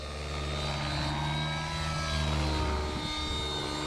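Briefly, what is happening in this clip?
Nitro RC helicopter's O.S. 55 HZ-R glow engine with tuned pipe, running at high governed rpm through aerobatic manoeuvres.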